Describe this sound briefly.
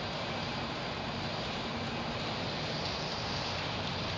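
Olive mill reception machinery running: the hopper conveyor and olive elevator make a loud, steady mechanical noise with a low hum throughout.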